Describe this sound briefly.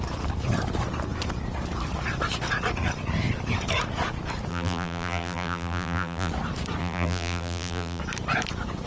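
Two Siberian huskies and a golden retriever play-fighting at close range: irregular short dog vocal sounds and scuffling.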